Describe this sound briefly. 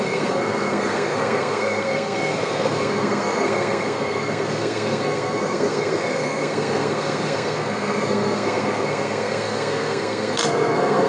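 Kirby G-series upright vacuum cleaner running with its freshly refurbished transmission, a steady high whine riding over the motor: the classic Kirby transmission whine, improved a bit but not eliminated.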